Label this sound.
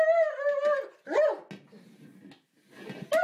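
dog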